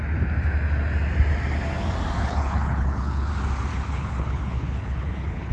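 A passing vehicle: its noise swells to a peak about two and a half seconds in and then fades, over a steady low rumble.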